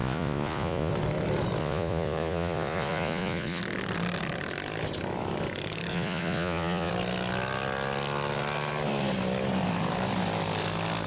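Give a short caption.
Motocross dirt bike engines running on the track, the pitch rising and falling again and again as the riders work the throttle through the jumps and turns.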